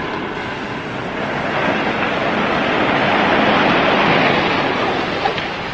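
A car driving and pulling up: an even noise of engine and tyres that swells to its loudest about three and a half seconds in, then dies down.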